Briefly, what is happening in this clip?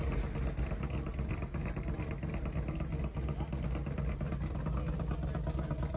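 A vehicle engine running steadily close by, with a constant low rumble.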